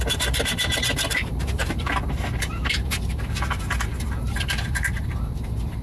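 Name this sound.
ratchet wrench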